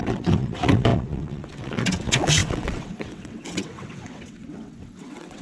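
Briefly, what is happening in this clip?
Rustling of clothing and irregular clunks and rattles of fishing gear being handled in an aluminum jon boat.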